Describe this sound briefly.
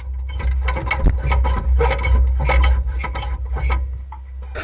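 Go-kart engine running under way on snow, with a heavy low rumble and occasional knocks.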